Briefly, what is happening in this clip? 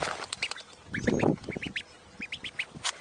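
Duckling peeping repeatedly in short, high, rising calls as it runs.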